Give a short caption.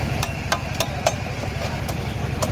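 An engine idling steadily close by, a fast even low throb, with a scatter of sharp clicks and taps over it.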